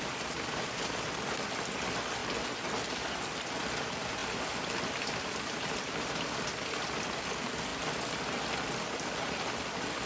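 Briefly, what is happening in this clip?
Steady, unbroken hiss of falling water.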